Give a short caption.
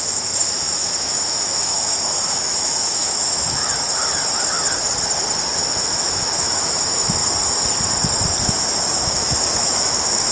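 A steady, high-pitched chorus of insects such as crickets, unbroken throughout.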